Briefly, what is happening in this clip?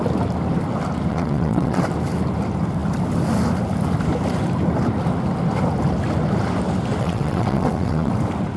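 Steady wind buffeting the microphone over choppy harbour water, a low rumbling noise.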